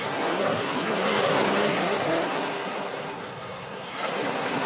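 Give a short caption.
Sea surf breaking onto a pebble beach.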